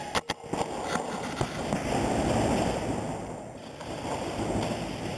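Paintball markers firing: a quick, irregular run of sharp pops in the first two seconds over a steady rushing background noise.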